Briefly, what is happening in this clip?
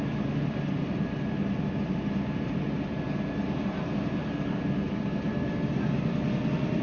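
Inside a moving city bus: the turbocharged MAN E2876 CNG engine pulling, with whine from the ZF Ecomat 6HP504C six-speed automatic gearbox.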